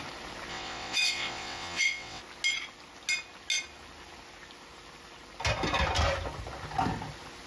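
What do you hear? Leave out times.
Plantain chips deep-frying in oil with a steady sizzle.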